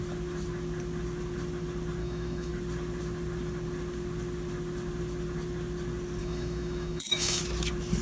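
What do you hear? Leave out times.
A steady low hum.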